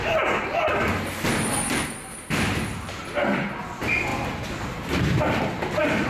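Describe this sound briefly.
Boxing gloves landing punches in sparring: repeated dull thuds of gloved blows, with voices talking and calling out throughout.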